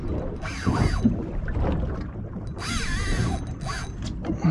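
Spinning reel's drag buzzing as a hooked fish pulls line off against it on light 15-pound gear. It comes in strongly about two and a half seconds in and lasts about two seconds, its pitch wavering as the run speeds and slows.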